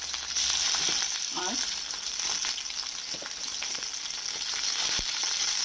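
Onion pieces and capsicum chunks sizzling steadily in hot oil in a kadai, with scattered small pops and crackles.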